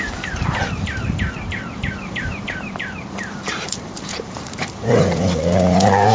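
A puppy gives a quick run of short high squealing yelps, about three or four a second, as an adult dog pins and corrects it. Then a dog growls for about a second and a half near the end, the loudest sound.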